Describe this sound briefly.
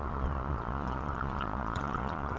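Steady rush of river water under the light mechanical clicking of an ultralight spinning reel being cranked to retrieve a spoon.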